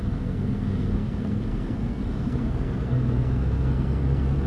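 Engine and road noise heard inside the cab of a Ford Super Duty pickup on the move: a steady low drone that grows a little louder about three seconds in.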